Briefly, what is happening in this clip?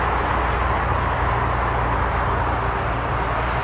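Distant, steady jet noise from a departing Boeing 747-8F freighter's four GEnx-2B engines as it climbs away after takeoff, a rushing sound over a low rumble.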